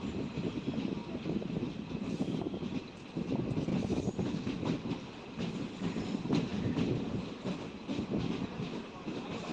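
Express train coach running along a station platform, heard from its open doorway: a steady rattle and clatter of the coach and its wheels on the rails.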